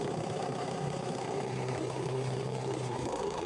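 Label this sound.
electric motor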